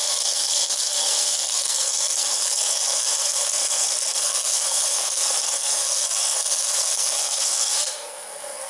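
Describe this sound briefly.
A MIG welding arc runs one steady bead, sizzling and crackling.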